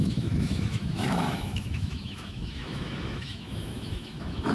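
Horse blowing and snuffling through its nostrils as it noses the dirt, a few breathy puffs over a low rumble, one about one and a half seconds in and a stronger one just before the end.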